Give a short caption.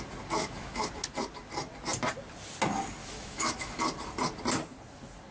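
Large steel tailor's shears cutting black tracksuit fabric: runs of crisp snips as the blades close again and again through the cloth.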